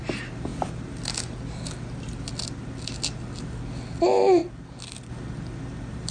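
A baby gives one short babbling squeal about four seconds in, the loudest sound. Around it are faint crunching and mouth clicks as she bites and gums a Gerber Lil' Crunchies corn snack.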